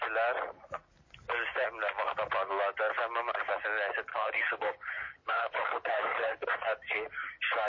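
A man speaking Azerbaijani without a break, in a thin, phone-quality voice recording.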